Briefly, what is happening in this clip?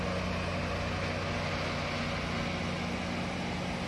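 GO Transit MP40PH-3C diesel locomotive pushing its bilevel coaches past, with a steady engine drone over wheel and rail rumble.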